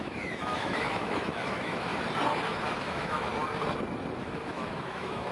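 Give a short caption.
Vehicle engine noise mixed with indistinct background voices.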